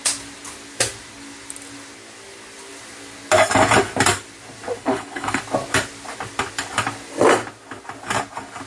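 A stainless steel saucepan and a wire mesh strainer clatter as they are handled on a gas stove's grate: a run of metal knocks about three seconds in and one loud clank about seven seconds in, with scattered lighter clicks between them.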